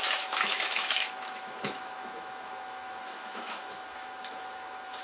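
Crinkling and tearing of a candy wrapper as a Reese's Big Cup is unwrapped, a dense crackle for about a second and a half, then a single click. After that, a quiet stretch with a few faint knocks in the background, which sound like a cat raiding the fridge.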